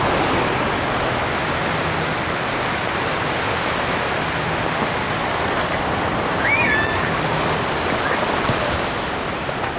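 Surf washing onto a rocky shore: a steady rush of breaking waves.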